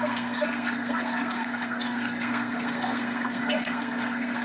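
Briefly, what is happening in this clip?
Oil pastel scratching and rubbing across drawing paper in continual colouring strokes, over a steady low hum.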